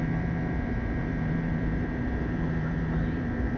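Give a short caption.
Airbus A321-211's CFM56 jet engines heard from inside the cabin during the climb after takeoff.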